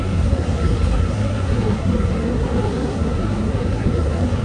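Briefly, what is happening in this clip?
Inside the cab of an EF63 electric locomotive on the move: a steady low rumble from the running gear.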